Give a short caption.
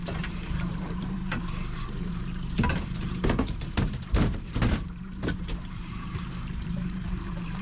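Boat motor running steadily at low speed, with scattered sharp knocks and water noise over it.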